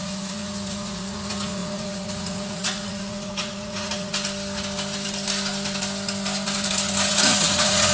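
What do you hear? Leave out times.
Small electric-motor-driven hammer mill with four beaters running with a steady hum while grinding dried animal manure, with a dense crackling hiss of material being beaten and powder pouring out.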